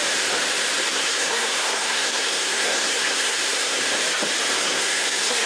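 Steam hissing steadily from the standing Stroudley A1 'Terrier' tank locomotive 'Fenchurch'.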